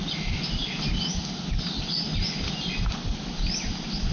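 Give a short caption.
Small birds chirping over and over in short, high notes, over a low buffeting noise on the microphone.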